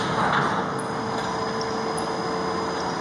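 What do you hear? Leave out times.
Rubber-tyred gantry crane at work.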